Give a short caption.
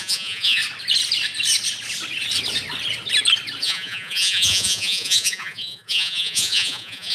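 A flock of budgerigars chattering and warbling, many high chirps overlapping without a break.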